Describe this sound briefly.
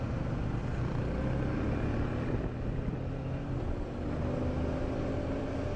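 The parallel-twin engine of a Kawasaki Versys 650 idles.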